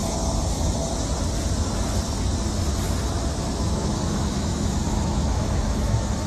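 Outdoor ambience: a steady low rumble of wind on the phone's microphone under an even high hiss.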